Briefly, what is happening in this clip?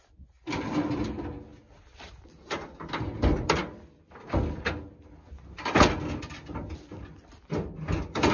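Irregular metal clanks and bangs from the rear of a GAZ-69: tools being shifted in its steel cargo bed and the fold-down tailgate being swung shut and latched.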